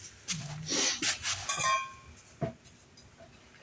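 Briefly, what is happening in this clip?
Kitchen handling noises: scattered clicks and clatters with two louder rustling bursts.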